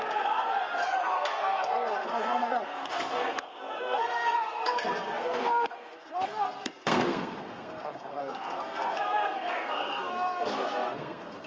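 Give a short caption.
Stun grenades going off.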